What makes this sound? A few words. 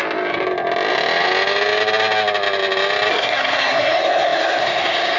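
motorcycle engine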